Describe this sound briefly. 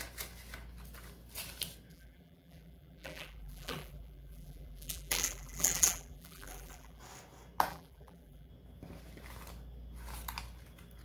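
Paper banknotes and a clear plastic binder pouch rustling and crinkling as they are handled, in short scattered rustles.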